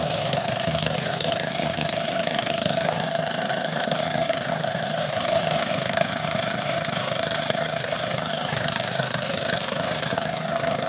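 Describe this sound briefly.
Petrol Honda GX engine of a Meccanica Benassi BL-105 walk-behind tractor running steadily as it pulls a furrowing plough through the soil.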